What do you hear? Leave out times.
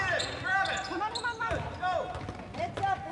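Basketball bouncing on a hardwood gym floor during play, with people's voices calling out over it in the hall.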